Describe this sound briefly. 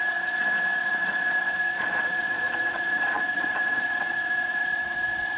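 Metal lathe running with a steady high whine while a parting tool cuts through solid stainless steel rod.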